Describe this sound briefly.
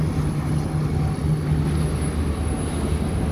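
Star Ferry's engine droning steadily under the rush of wind and water past the open deck.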